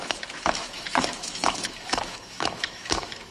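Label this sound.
footsteps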